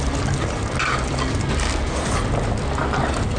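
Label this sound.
dishes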